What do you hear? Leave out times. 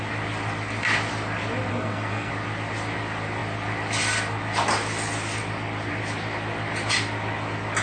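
Metal ladle knocking and scraping against a large metal pot and plastic food containers as thick vegetable soup is dished out.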